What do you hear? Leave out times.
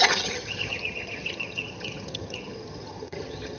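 Metal ladle clinking against a large metal wok and a ceramic bowl while soup is ladled out, a few sharp clinks spread through.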